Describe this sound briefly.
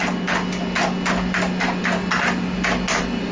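Typing on the NeXT Cube's keyboard.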